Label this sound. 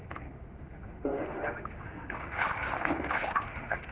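water splashing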